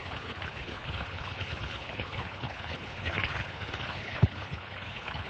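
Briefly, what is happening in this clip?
Water of a small spring trickling and splashing off a rock as two men drink from it, mixed with the hiss and crackle of an old film soundtrack.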